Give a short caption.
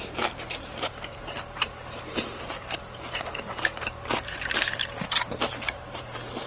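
Close-miked chewing and biting of meat and rice, with many sharp wet mouth clicks and smacks.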